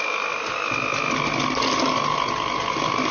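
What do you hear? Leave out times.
Electric hand mixer running with a steady whine, its twin beaters churning thick cake batter.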